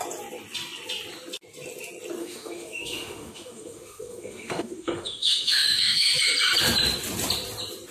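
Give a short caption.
Potato and tomato curry bubbling and sizzling in a nonstick frying pan on a gas stove, with small clicks.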